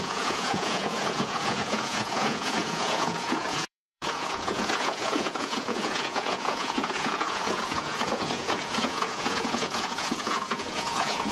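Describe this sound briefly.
Industrial shredding machine crunching and breaking up material.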